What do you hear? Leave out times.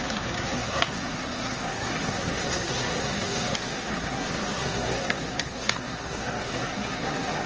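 Handheld butane kitchen torch running with a steady rushing hiss as it sears the tops of nigiri sushi, over a steady low machine hum.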